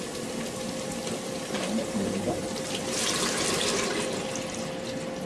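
Water poured from a plastic measuring jug into the hot inner pot of an electric pressure cooker. The pour is loudest about two and a half to four seconds in.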